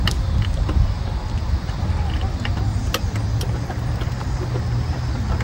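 Unsteady low rumble of wind and handling noise on a handheld phone microphone carried while walking, with a few light sharp ticks.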